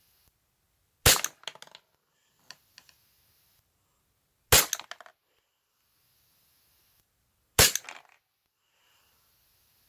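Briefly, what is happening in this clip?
Walther PPQ gas-blowback airsoft pistol firing single shots.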